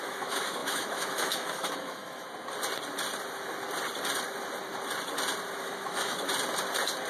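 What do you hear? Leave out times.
Canon imageRUNNER ADVANCE 8105 copier and finisher running: a steady motor hum under a dense, rapid clatter of paper-handling mechanisms.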